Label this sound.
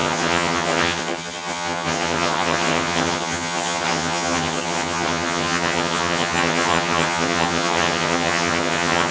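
rain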